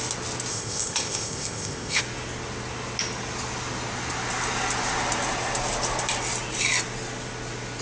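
Kitchen knife slicing a tomato, the blade knocking against a hard cutting board in a handful of sharp, spaced-out clicks over a steady low hum.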